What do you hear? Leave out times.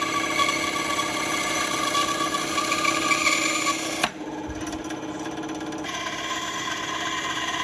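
Bench band saw running and cutting aluminum angle stock, a steady whine with a rasping cut.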